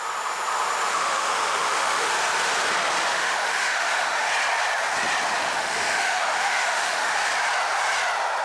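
An EP07 electric locomotive and its Intercity passenger coaches passing at speed: a loud, steady rush of wheels and air with some wheel clatter, easing as the last coach goes by near the end.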